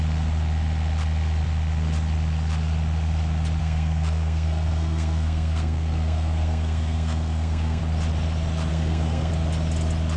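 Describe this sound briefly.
Cessna 172's piston engine and propeller running steadily at full takeoff power during the takeoff roll, a loud, even drone with a strong low hum.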